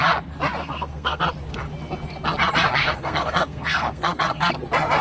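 Flock of domestic grey geese honking in short, harsh, rapid calls that sound like barking, several birds at once, with a brief lull about two seconds in.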